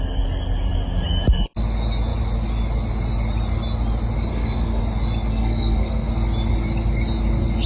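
Steady high insect trilling over a low rumble. A sharp knock comes just under one and a half seconds in, then the sound drops out for a moment and the trilling carries on. A few short high chirps come near the end.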